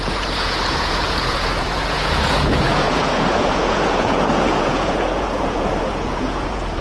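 Sea waves washing against a rocky shore, one wave surging louder about two and a half seconds in, with wind noise on the microphone.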